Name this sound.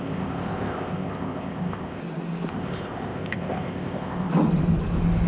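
boat engine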